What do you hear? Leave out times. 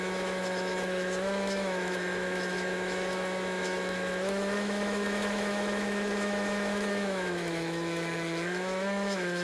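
Electric motor and pusher propeller of an EasyStar RC plane in flight, heard from on board: a steady buzzing drone whose pitch steps up and down many times as the throttle is changed, over a faint rush of air.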